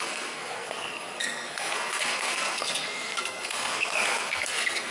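Badminton doubles rally: rackets striking the shuttlecock in sharp smacks that start about one and a half seconds in, with shoes squeaking on the court floor.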